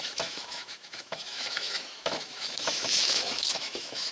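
Paper napkin rubbing and scraping inside the plastic lower air filter box of an Opel Astra G, with small clicks of the hand against the plastic walls. The rubbing grows louder in a couple of quick strokes about three seconds in.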